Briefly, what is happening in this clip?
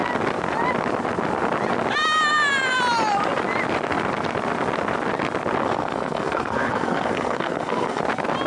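Tige RZR tow boat running steadily at skiing speed, its engine mixed with wind on the microphone and the rush of water.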